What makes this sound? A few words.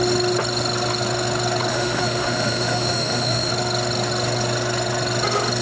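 lathe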